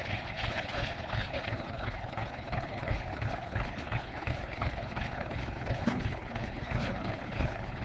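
Tracked rice-harvester engine running steadily at idle with an even low pulsing.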